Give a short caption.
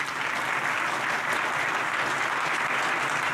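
Audience applauding steadily.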